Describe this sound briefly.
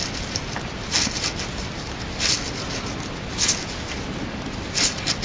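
3 mm knitting needles working a row of knit stitches: about seven faint, short, irregularly spaced scrapes and ticks of the needles.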